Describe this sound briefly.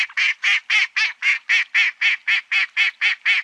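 Mallard quacking.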